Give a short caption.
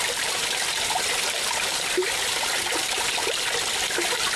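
A small forest creek trickling over a low cascade. The splashing hiss is steady, with scattered small plops and gurgles through it.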